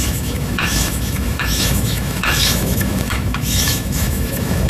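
Chalk on a blackboard: faint, short taps and scrapes, about seven of them at roughly one a second, as short vertical lines are drawn.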